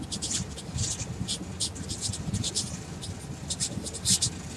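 Felt-tip marker writing on flip-chart paper: faint, short scratching strokes in quick runs with brief gaps between them.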